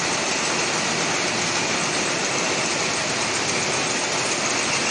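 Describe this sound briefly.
Chili washing, chopping and sorting machinery running with a steady, even mechanical noise.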